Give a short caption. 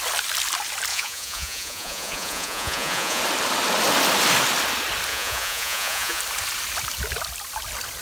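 Small sea waves breaking and washing up over a pebble beach.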